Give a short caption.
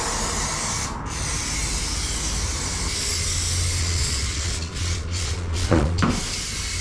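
Aerosol spray paint can hissing as paint goes onto a wall.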